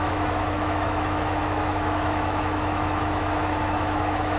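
Diesel railcar engine idling steadily: a low hum with one constant tone held throughout.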